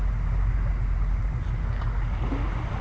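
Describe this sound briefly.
Steady beach ambience: a low rumble with a soft hiss, even throughout with no distinct events.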